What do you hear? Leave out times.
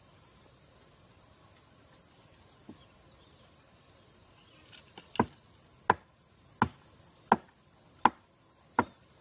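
Blade chopping into wood up in a tree.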